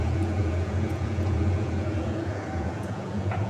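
Steady low hum with an even hiss of kitchen background noise. Near the end come a few light clicks and a clink of a spoon on a spice jar as more spice is scooped out.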